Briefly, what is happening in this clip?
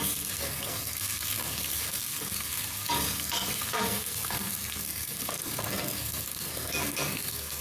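Sliced red onions and garlic sizzling in hot oil in a stainless steel pot, a steady frying hiss. A wooden spoon stirs them, with scattered scrapes and taps against the pot.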